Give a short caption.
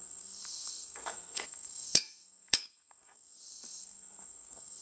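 Metal clinks and clanks from tools and galvanized steel pipe being handled.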